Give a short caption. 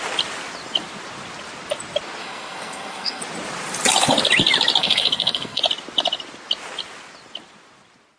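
Copper pheasant calling.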